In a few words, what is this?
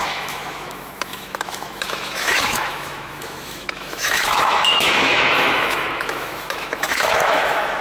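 hockey stick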